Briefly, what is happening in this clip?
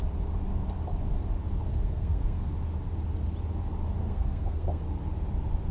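A bass boat's motor running with a steady low rumble and a faint hum.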